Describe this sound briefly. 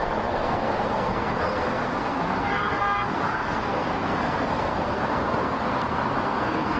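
Steady city street ambience: road traffic passing, with passers-by talking.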